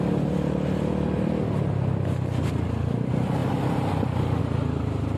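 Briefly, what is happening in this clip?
Honda Scoopy eSP scooter's single-cylinder engine running through a Tsukigi RRGS aftermarket exhaust while being ridden. It has a mellow, bassy note that steps up and down in pitch with the throttle.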